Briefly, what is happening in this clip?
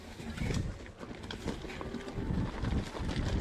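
Wind noise on the microphone of a camera riding along on a mountain bike, with constant rattling and knocks from the bike over rough ground.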